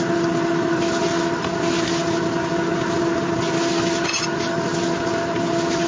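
Air fryer running at 200 °C, its fan motor giving a steady hum with a fainter higher tone above it. A single sharp click a little past halfway.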